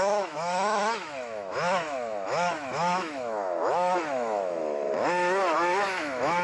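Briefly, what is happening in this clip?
Baja RC buggy's 28.5cc two-stroke engine with a Mielke side-mounted pipe, revved in a quick series of short blips that rise and fall.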